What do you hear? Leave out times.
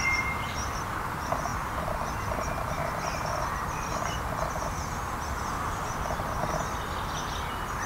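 Woodland ambience.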